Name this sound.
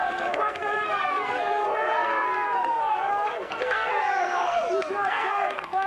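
crowd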